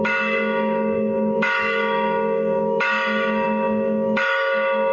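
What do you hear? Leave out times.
Church bells ringing the traditional Solsona Cathedral toll for the death of a Pope, heard close up inside the belfry.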